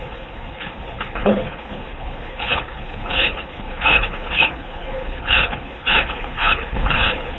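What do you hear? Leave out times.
Socket ratchet clicking as it undoes a bolt on an A/C compressor bracket.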